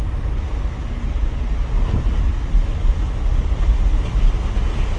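Low, uneven rumble of a moving car heard from inside its cabin: road and engine noise.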